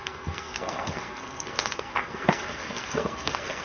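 Hands rummaging in a plastic mailer package: scattered soft crinkles and small clicks and taps, with a few sharper ticks around the middle.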